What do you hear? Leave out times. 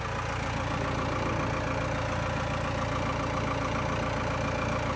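Case 580M backhoe's diesel engine idling steadily.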